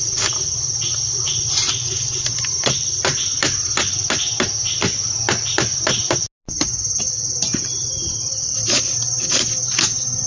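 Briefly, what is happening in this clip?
Steady high-pitched insect chorus.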